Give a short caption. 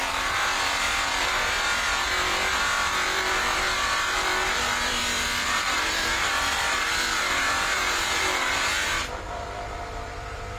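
Bench buffing motor spinning a buffing wheel, with a plastic headlight lens pressed against it giving a steady rough hiss.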